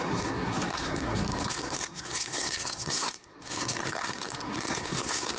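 Foil trading-card pack wrapper being torn open and crinkled by hand: irregular crackling rustles, with a short break a little past halfway.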